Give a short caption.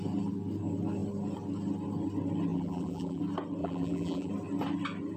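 Fertiliser mixer machine running with a steady, even hum while it blends a fertiliser batch, with a few sharp ticks as granular material is poured into its hopper from a sack.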